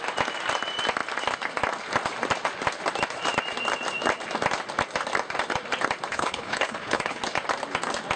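Spectators applauding in a sports hall, a dense, steady clapping of many hands. Two short high-pitched tones sound briefly, one near the start and one about four seconds in.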